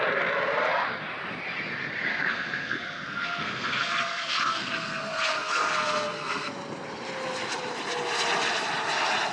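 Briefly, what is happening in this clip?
Jet noise from a Eurofighter Typhoon's twin EJ200 turbofans as it flies past, swelling and fading.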